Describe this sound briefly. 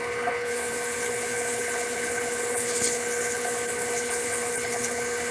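Wood lathe running with a steady motor whine while micro-mesh sanding pads rub against the spinning Alumilite resin pen blank. The high hiss of the rubbing drops out briefly several times as the pad is lifted or changed.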